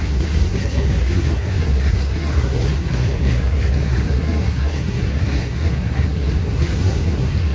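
Freight cars of a slowly moving manifest train rolling past, a steady low rumble of wheels on rail.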